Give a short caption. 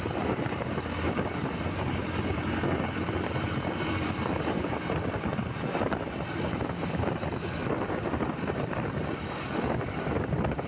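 Motorcycle engine running at a steady cruise while being ridden along a paved road.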